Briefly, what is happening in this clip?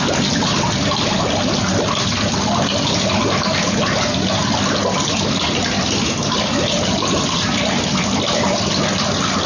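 Pond water splashing and trickling as a crowd of koi churn the surface while feeding, with many small splashes and slurps.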